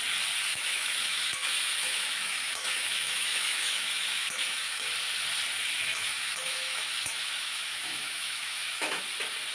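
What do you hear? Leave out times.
Cubed potatoes and kohlrabi sizzling in hot oil in a metal kadhai, with a spatula stirring and scraping through them.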